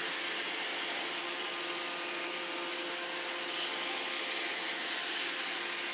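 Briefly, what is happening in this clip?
iRobot Roomba robot vacuum running on a tile floor: a steady whirring hiss with a faint, even hum underneath.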